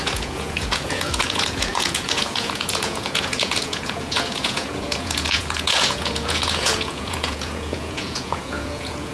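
Wrapper crinkling as a small market cake is unwrapped and pulled apart by hand: a dense run of short crackles, loudest about five and a half seconds in, thinning out over the last few seconds.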